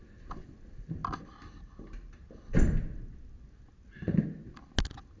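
Rustling and knocking from a handheld camera being moved about, with a loud thud about three seconds in and sharp clicks near the end.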